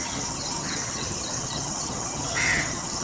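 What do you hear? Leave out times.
Wild birds calling.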